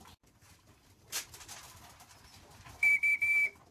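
Three whistle blasts on one steady high note, the last a little longer, about three seconds in: a recall whistle calling young racing pigeons back into the loft. A single brief sharp noise a little after a second in.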